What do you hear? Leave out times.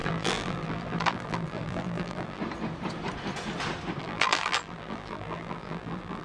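A passenger train rolling away on the rails: a low rumble of wheels that fades as it goes, with scattered clicks and clanks from the running gear.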